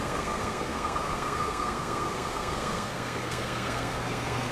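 Industrial fruit-drying machine running: a steady whir with a constant high whine. About two-thirds of the way in it gives way to a different steady machine hum with a low drone.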